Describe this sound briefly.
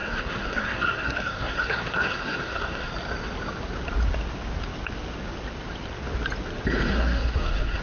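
Underwater gurgling of scuba divers' exhaled bubbles, coming in occasional louder swells, over a steady high hum with scattered clicks.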